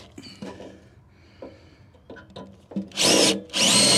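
Cordless drill drilling out a rivet in a steel step frame: a few light handling taps, a short burst of the drill about three seconds in, then the drill running steadily at speed near the end.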